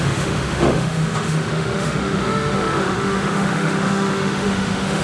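A steady motor hum runs throughout, with a few faint clicks from small parts being handled.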